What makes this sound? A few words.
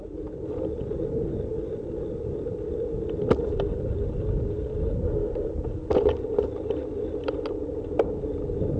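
bicycle ride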